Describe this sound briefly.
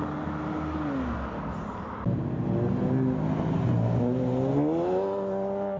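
Car engines revving hard and accelerating past, their pitch climbing and dropping over and over. The sound changes abruptly several times.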